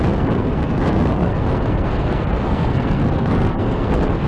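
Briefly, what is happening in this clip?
Wind buffeting the microphone of a camera riding on a moving electric bicycle: a loud, steady, low rumble of noise.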